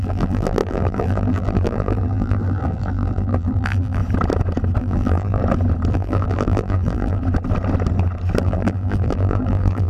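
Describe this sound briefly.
Mountain bike ridden down a dirt singletrack, heard from a camera riding on the bike: a steady low rumble of tyres and wind on the microphone, with continual rattles and clicks from the bike over rough ground.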